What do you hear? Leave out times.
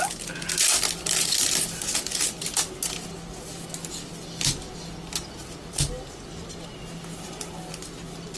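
Foil trading-card packs being torn open and crinkled by hand, in bursts of crackling.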